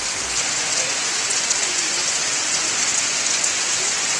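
Rain falling steadily in a downpour: an even hiss with scattered drop patters throughout. A low falling tone fades out within the first second.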